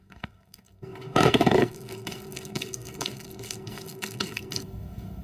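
Wet squelching and slapping of hands kneading raw chicken pieces into a thick yogurt-and-spice marinade in a plastic bowl. It begins with a loud squelch about one and a half seconds in, goes on as a run of short squishes, and stops about a second before the end.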